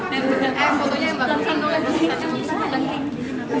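Several women's voices chattering at once, indistinct and overlapping.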